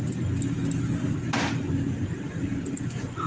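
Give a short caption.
Steady low mechanical hum from running equipment.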